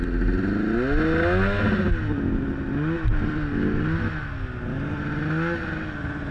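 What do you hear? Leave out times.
Turbocharged Arctic Cat M8 snowmobile's two-stroke twin engine revving up and down repeatedly as it ploughs through deep powder.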